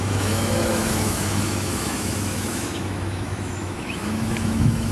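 Electric motor and propeller of a radio-controlled Dynam 42-inch biplane in flight: a steady buzzing drone whose whine comes and goes twice as the plane manoeuvres.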